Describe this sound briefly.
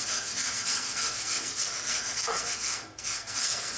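Gantry carriage of a CNC router table, its bearing wheels rolling along the steel rails as it is pushed by hand.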